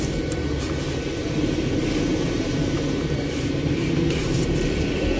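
Steady low background noise with a few faint, scattered clicks of laptop keys and touchpad buttons.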